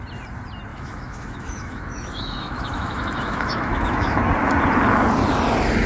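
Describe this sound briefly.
A motor vehicle passing on the road.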